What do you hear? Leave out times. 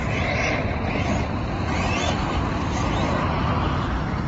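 Radio-controlled trucks running on a dirt track: a faint electric-motor whine rising and falling over a steady rumble of outdoor noise.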